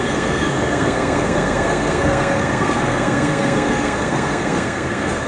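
Steady rushing background noise with a faint, steady high tone running through it, fading near the end.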